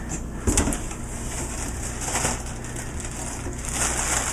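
Rustling and crinkling as hands rummage through packing in a cardboard shipping box, with a few brief louder scrapes.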